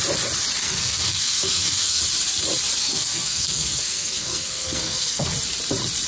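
Diced onion and garlic sizzling in butter in a cast-iron skillet, with a steady hiss throughout, while a wooden spatula stirs them and scrapes against the pan in short, irregular strokes.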